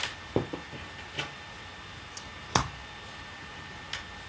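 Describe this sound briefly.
Short plastic K'nex rods snapped one by one into white K'nex round connectors.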